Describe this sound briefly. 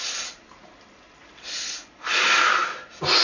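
A man's hard, shaky breathing as he sits in an ice-cold bath: a string of sharp gasps and forceful exhales.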